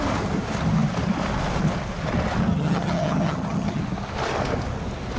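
Strong wind buffeting the microphone over water rushing and splashing along a sailboat's hull as it sails fast through choppy water.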